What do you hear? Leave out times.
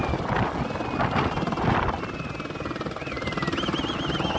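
Light helicopter climbing away just after lift-off, its main rotor beating steadily.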